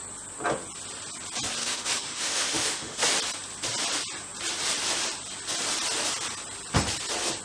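Thin plastic bag crinkling and rustling in irregular bursts as it is pulled off a robot lawn mower by hand. Two dull thumps near the end.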